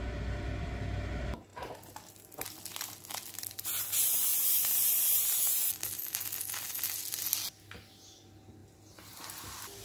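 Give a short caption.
A run of kitchen sounds.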